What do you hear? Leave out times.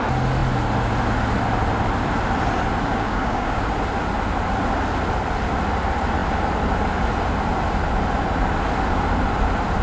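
Car driving at a steady speed: engine and tyre noise on the road.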